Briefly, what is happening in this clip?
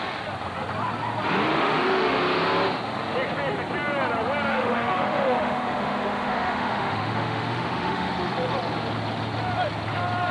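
Drag race car engines revving and running at the strip, their pitch rising and falling.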